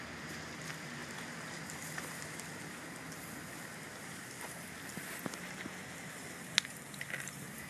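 Boxer puppies scuffling in grass: faint crackly rustling with scattered small clicks, and one sharp click about six and a half seconds in.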